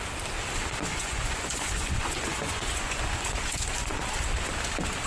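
Irregular pattering of water drops and small splashes over a steady hiss, with scattered sharp ticks about once or twice a second.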